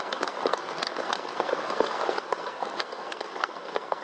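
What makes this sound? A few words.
applause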